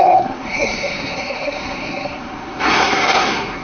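A man nosing whisky held at his nose, with a soft inhale through nose and open mouth about three seconds in. A brief faint sound comes just at the start; otherwise it is near silent.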